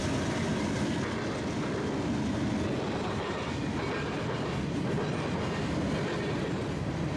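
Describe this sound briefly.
Union Pacific diesel freight train.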